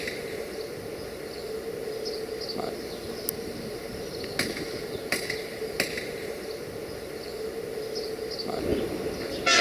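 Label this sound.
horn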